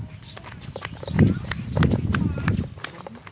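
Footsteps on a narrow concrete footpath, sharp slaps at an uneven pace, with a louder low rumble from about one to two and a half seconds in.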